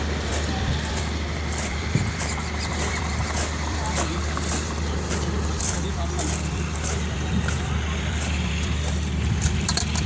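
Outdoor work-site ambience: a steady low rumble with faint background voices of workers and scattered small clicks and knocks.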